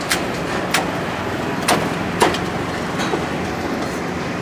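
Steady street background noise with traffic, broken by four sharp knocks or clicks in the first two and a half seconds, the last the loudest.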